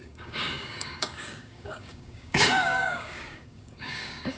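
Breathy laughter and gasps from a woman, with one louder, wavering laugh a little past halfway.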